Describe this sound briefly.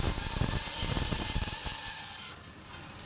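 Meat band saw cutting through frozen salmon steaks: a high-pitched hissing whine while the blade is in the fish, three cuts in all, with the saw running more quietly between them.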